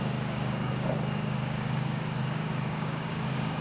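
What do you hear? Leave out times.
Engine of a Toro stand-on machine running steadily as it drives slowly forward, an even drone with no change in speed.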